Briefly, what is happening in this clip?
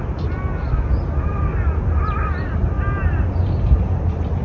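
Birds calling outdoors.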